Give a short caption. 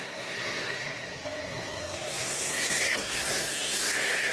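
Pressure washer spraying a foam-covered car.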